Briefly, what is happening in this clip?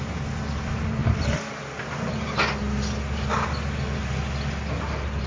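Caterpillar 320CL long-reach excavator's diesel engine running steadily under work.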